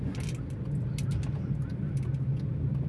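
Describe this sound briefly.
Steady low hum of a Hyundai car's engine and road noise heard inside the cabin while driving.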